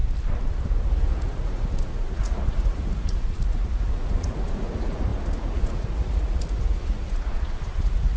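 Steady rain ambience with a deep low rumble underneath and scattered sharp ticks like drips.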